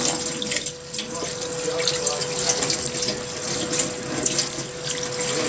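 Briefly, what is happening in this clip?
Tap water running onto peas in a plastic colander and splashing down into a stainless steel sink as the colander is moved under the stream, with a steady hum underneath.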